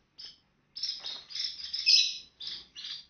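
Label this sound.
parrot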